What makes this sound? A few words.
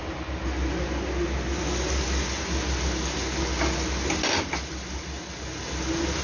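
hum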